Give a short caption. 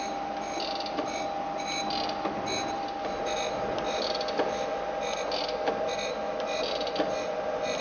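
Jones and Shipman 540 surface grinder running.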